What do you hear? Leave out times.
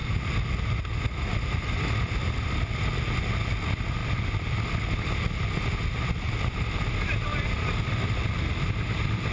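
Steady in-cabin drone of a small jump aircraft's engine in flight, mixed with wind rushing past the open jump door.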